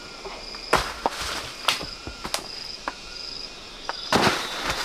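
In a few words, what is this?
insects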